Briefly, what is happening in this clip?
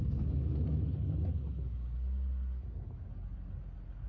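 John Deere 544K wheel loader's diesel engine running.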